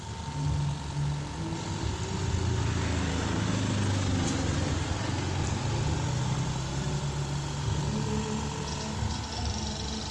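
An engine running steadily in the background, growing louder about three and a half seconds in and easing off again. A thin high hiss joins near the end.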